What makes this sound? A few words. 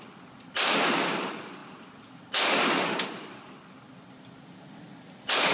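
machine gun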